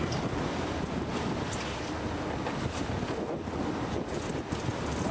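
Steady wind rushing over the microphone on a moving sportfishing boat, with the rumble of the boat and the sea running beneath it.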